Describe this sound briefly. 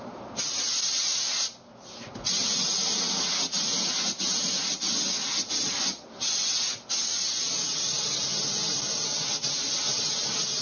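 Gravity-feed compressed-air spray gun hissing as it sprays primer, cutting off briefly a few times between passes.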